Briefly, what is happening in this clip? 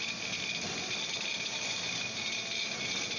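Bottling-line conveyor and plant machinery running steadily and loudly, with a steady high-pitched whine over the mechanical noise.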